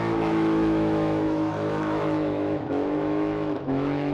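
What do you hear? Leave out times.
Naturally aspirated engine of a BMW E36 3 Series drift car revving in short bursts.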